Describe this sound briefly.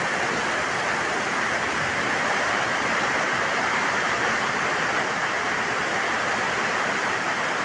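Torrential downpour: heavy rain falling on the road and surrounding surfaces, a loud, steady hiss that holds unchanged throughout.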